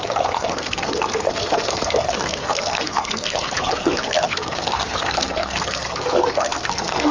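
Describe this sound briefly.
Brook babbling: a steady, dense run of small gurgles and trickles of flowing water.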